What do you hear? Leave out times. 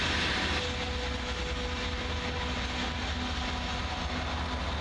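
Union Pacific coal train's loaded hopper cars rolling past, a steady rumble of steel wheels on rail.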